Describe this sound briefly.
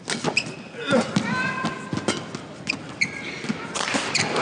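Badminton rally in an arena: sharp racket strikes on the shuttlecock and shoes squeaking on the court.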